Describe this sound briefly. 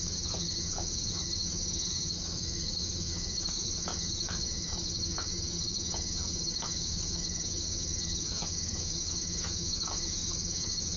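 A steady, high chorus of night insects runs throughout.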